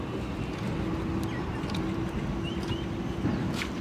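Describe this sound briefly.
Steady low drone like a distant motor running.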